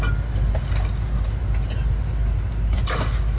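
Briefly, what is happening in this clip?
Steady low drone of engine and road noise heard inside the cabin of a moving bus.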